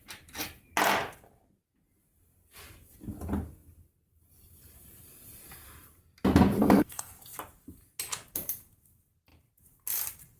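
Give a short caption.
Hand tools and metal parts of a chainsaw being taken apart: irregular bursts of clicking, rattling and scraping as screws are undone and covers and small parts are worked loose and set down on a wooden bench.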